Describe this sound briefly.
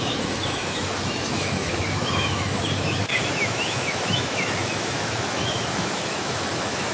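Outdoor nature ambience: a steady hiss with many short, high bird chirps scattered through it.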